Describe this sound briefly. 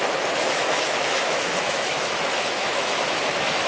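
Water rushing and splashing steadily through a raft ride's flume channel, heard from aboard the floating raft.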